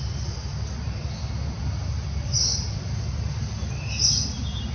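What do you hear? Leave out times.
Outdoor ambience: a steady low rumble under a thin, steady high drone.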